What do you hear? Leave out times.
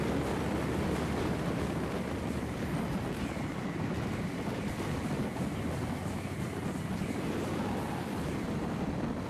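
Fireworks finale.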